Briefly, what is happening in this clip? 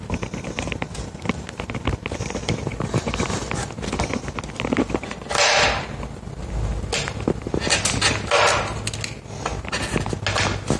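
Cutter snipping through a 220 V LED strip light.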